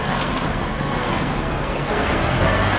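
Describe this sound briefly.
Steady street traffic: cars and vans driving past at low speed.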